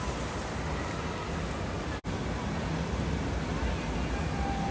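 Steady rushing-water noise of an indoor water park, from slides, sprays and pools, with faint distant voices mixed in. The sound drops out for an instant about two seconds in.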